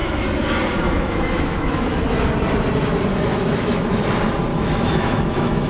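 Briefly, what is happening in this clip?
Boeing 737-800's two CFM56-7B26 turbofan engines at takeoff thrust as the jet climbs out and passes overhead: a steady loud roar with a slowly sweeping, phasing quality.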